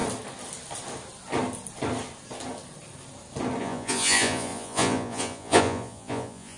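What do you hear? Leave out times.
A cooking utensil scraping and knocking in a pot on the stove, in irregular strokes with a couple of longer scrapes.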